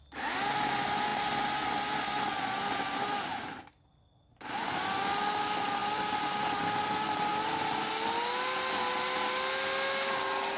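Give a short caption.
Portland 14-inch electric chainsaw, a 9-amp corded motor, running as it cuts through a sapling at its base.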